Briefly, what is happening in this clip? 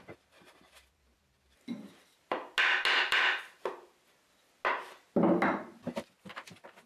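Wooden mallet tapping glued beech tabletop segments together on their biscuit joints, in several short bouts of knocks. Between them, the wooden pieces scrape and clatter on the workbench as they are shifted into place.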